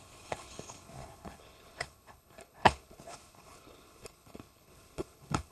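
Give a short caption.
Hands handling and turning over a sealed cardboard card box: scattered light taps and clicks of fingers and box edges, with soft rubbing of cardboard against skin.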